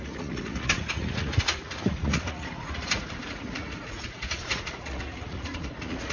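Bicycle clicking and rattling as it rolls over brick paving: sharp, irregular ticks over a steady low rumble.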